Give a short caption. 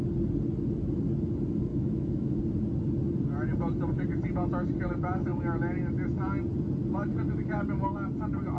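Steady cabin noise of a Boeing 737-700 in descent: a low rumble of airflow and its CFM56-7B engines, heard from a window seat over the wing.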